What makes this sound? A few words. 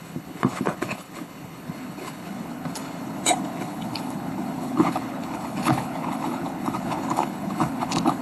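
glass jar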